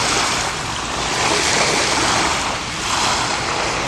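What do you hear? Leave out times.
Small lake waves lapping and washing onto a shallow sand-and-pebble beach.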